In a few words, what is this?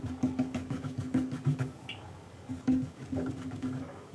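sandpaper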